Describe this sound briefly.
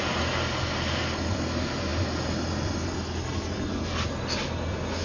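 Gas torch flame burning steadily, heating oil-fouled spark plugs to burn them dry.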